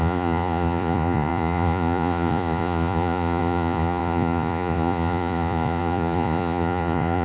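Steady machine drone, a continuous running motor with several held tones over a dense noise bed, unchanging in level.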